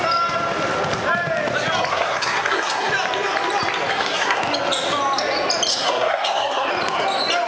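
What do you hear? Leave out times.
Live game sound in a gym: a basketball bouncing on the hardwood floor, with overlapping voices of players and spectators.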